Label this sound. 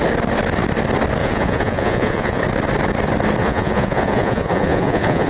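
motorcycle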